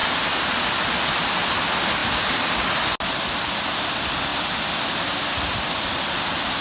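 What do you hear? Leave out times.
Steady rush of Scaleber Force, a stepped waterfall, cascading over rock ledges into a pool.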